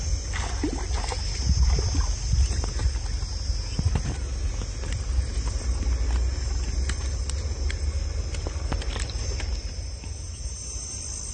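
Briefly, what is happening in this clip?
Insects chirring in a steady high-pitched drone, over a low rumble, with a few soft thumps.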